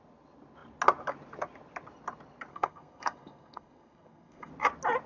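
Chewing a mouthful of salad: irregular crisp crunches and mouth clicks, with a louder cluster near the end.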